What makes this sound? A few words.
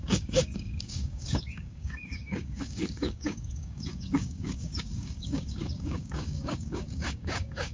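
hoof trimming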